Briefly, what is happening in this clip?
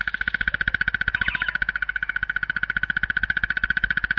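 Crested barbet giving its long, dry, rattling trill: a continuous fast run of clicks on one steady pitch, held without a break.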